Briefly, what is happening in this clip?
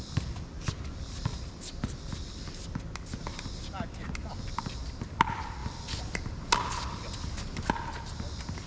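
Pickleball rally: sharp pops of paddles striking the hard plastic ball, a dozen or so hits spread through, some with a short ringing ping.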